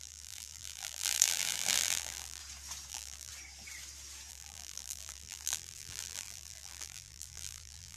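Rustling and crackling in dry leaves and brush, with scattered small snaps of twigs and one louder rustle about a second in.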